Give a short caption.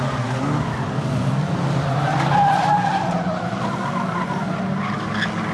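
A pack of 1600cc production rod race cars racing, their engines revving up and down as they lap.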